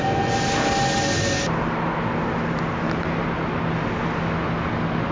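Compressed air hissing from a stopped Hankyu electric train's pneumatic system, cutting off sharply about one and a half seconds in, followed by the train's steady low hum.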